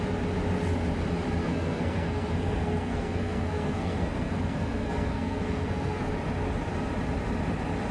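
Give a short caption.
A car driving at a steady speed through a road tunnel: an even rumble of engine and tyre noise with a steady low hum and a faint constant tone throughout.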